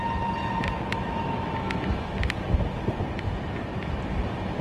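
Running noise of a moving express train heard from inside a sleeper coach: a steady rumble and rattle of the wheels on the track, with a few sharp clicks. A held high tone fades out about two seconds in.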